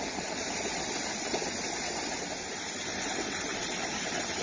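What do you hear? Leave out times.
Steady, even rushing noise with a thin high hiss running through it, like a flowing stream.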